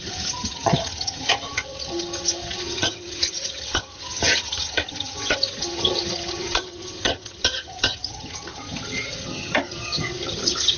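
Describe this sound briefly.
Food sizzling in a hot pan while being stirred, with a utensil clacking against the pan many times at an irregular pace.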